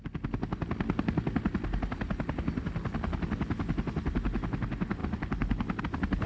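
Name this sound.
engine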